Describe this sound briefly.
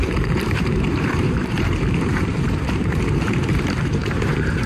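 Steady low rumble of outdoor noise.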